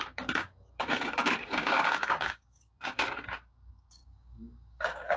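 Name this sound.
screws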